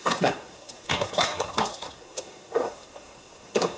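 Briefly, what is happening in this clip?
Glass mason jars set down one after another on a shelf: about half a dozen irregularly spaced clinks and knocks of glass against the shelf and the other jars.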